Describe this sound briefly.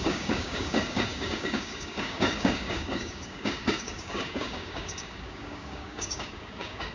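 Kintetsu 3200 series electric train running past close by, its wheels clattering over rail joints in quick clickety-clack beats.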